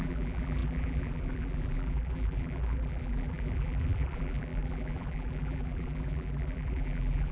Calgary +15 1st St SE bridge
sound of the bridge on the +15 walkway Calgary